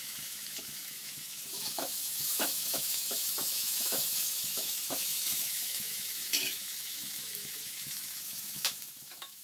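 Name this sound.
frying onions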